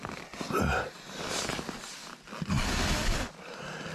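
A man's short grunts and heavy breaths while he works with his hands: one grunt about a second in and another breathy one near three seconds, with faint rustling between.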